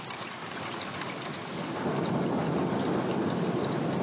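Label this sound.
thunderstorm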